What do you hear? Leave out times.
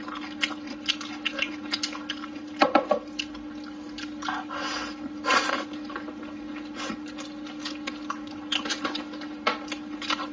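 Close-miked chewing and mouth sounds from eating braised food: many short wet clicks and smacks, over a steady low hum.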